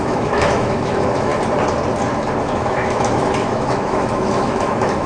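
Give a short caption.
Pumped water drumming on corrugated metal roof sheets and wooden battens: a dense, steady patter of countless drops, like heavy rain on a tin roof.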